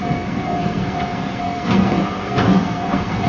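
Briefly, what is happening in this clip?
Chichibu Railway Deki 500-class electric locomotive rolling slowly at low speed.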